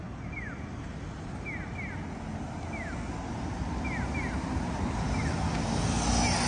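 Street traffic: a road vehicle's rumble and tyre noise growing louder toward the end as it approaches and passes. Short, high, falling chirps repeat irregularly over it.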